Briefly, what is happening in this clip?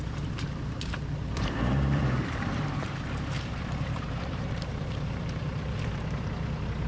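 Toyota Land Cruiser ute's engine running.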